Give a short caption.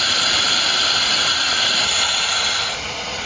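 Atlas automatic stationary steam engine running, with steam hissing loudly out around its cylinder in a steady, whistling hiss.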